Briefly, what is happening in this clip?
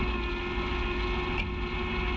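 Side-by-side UTV engine running at a steady cruising speed.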